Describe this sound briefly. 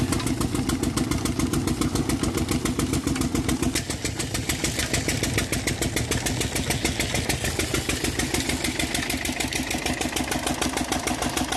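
Single-cylinder stationary diesel engine running steadily with a rapid, even thump, driving a sugarcane crusher's roller mill.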